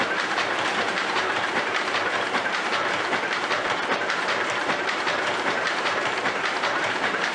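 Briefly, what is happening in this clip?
Power loom running at full speed: a loud, dense, steady mechanical clatter of rapid beats as it weaves.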